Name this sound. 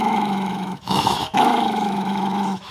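dog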